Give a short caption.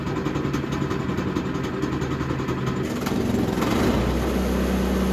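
Woodland Mills HM122 portable band sawmill's gas engine idling.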